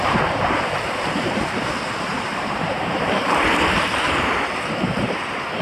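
Wind buffeting the microphone of a moving camera: a steady rushing noise, a little louder about three and a half seconds in.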